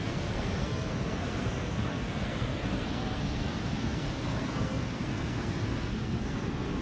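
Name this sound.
waterfall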